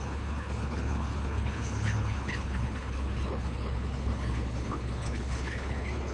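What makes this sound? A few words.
truck engine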